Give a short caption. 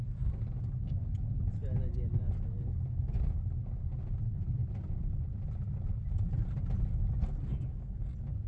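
Steady low rumble of a car driving on an unpaved dirt road, engine and tyre noise heard from inside the cabin.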